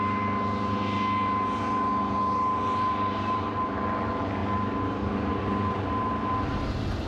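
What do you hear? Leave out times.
Saab J 29 Tunnan's jet engine running as it taxis.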